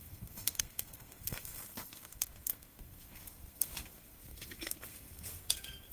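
Small open fire of dry twigs crackling with scattered, irregular sharp pops as the twigs are poked and shifted.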